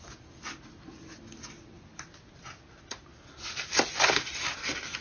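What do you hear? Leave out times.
Sheets of patterned scrapbook paper rustling and sliding against each other as they are leafed through by hand, in short, irregular bursts with small clicks between.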